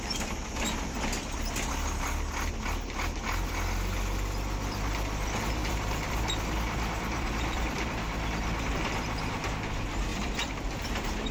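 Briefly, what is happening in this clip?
Ashok Leyland 1611 Comet Super truck's diesel engine running while the truck is driven, heard from inside the cab, with frequent rattles and clicks.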